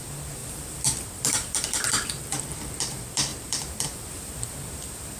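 Paintbrush being rinsed in a water jar, the brush clicking and tapping against the jar's sides in a quick irregular run of about a dozen sharp knocks, followed by a few faint taps.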